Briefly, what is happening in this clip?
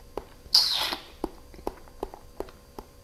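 A person tasting white wine.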